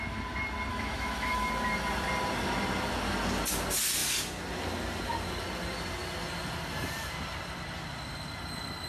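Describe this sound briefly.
AMT commuter train passing close by, led by an F40PH diesel locomotive pulling bilevel coaches.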